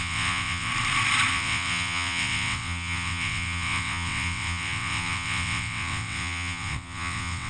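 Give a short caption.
Honda Civic Type R rally car's four-cylinder engine running hard at speed on a gravel road, heard from inside the cabin, with steady tyre and gravel noise underneath.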